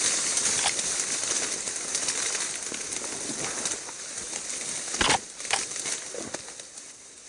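Rustling, crackling movement through a wet marsh during a duck hunt: a steady hiss that fades off, a sharp crack about four and a half seconds in, and a few fainter snaps after it.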